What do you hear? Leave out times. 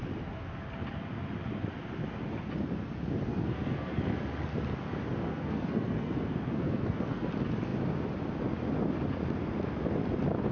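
Wind buffeting the microphone of a camera riding along on a moving bicycle, a steady rumble that grows a little louder, with city car traffic beneath it.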